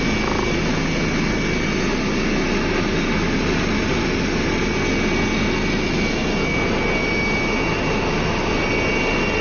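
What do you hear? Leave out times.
Steady engine drone and rushing air inside an aircraft cabin in flight, with a thin steady whine above it.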